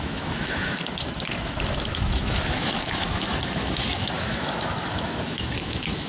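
Breaded perch fillets frying in hot oil in a cast-iron skillet: a steady sizzle with many small scattered crackles and pops.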